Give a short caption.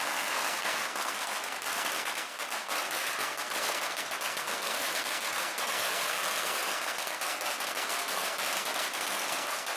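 Firecrackers going off in a dense, rapid, unbroken run of cracks and bangs.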